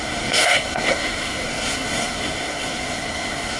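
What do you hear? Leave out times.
A kitchen knife scraping diced vegetables across a wooden cutting board into a wooden bowl: a few short, rough scraping strokes and several sharp clicks of blade and food on wood.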